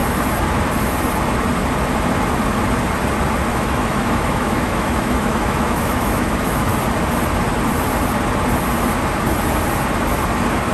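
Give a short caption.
Steady, unbroken rush of air in a Cerakote spray booth, from the booth's ventilation and the compressed-air spray gun, with a low hum underneath.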